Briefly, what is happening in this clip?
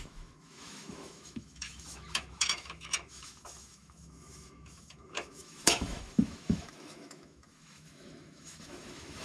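Box-end wrench clicking and knocking against the valve adjuster lock nut and rocker arm of an air-cooled VW flat-four as a stubborn lock nut is worked loose, in scattered sharp metallic taps.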